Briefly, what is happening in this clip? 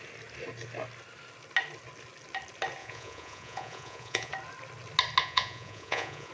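Rice gently stirred with a white spoon in a clay handi, its water mostly cooked off, with a faint steady sizzle underneath.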